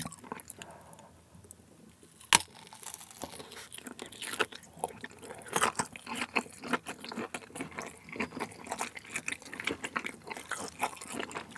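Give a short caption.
Close-miked biting and chewing of a kielbasa sausage: a steady run of small, irregular mouth sounds.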